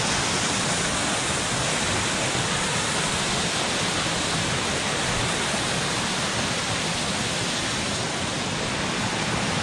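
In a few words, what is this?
creek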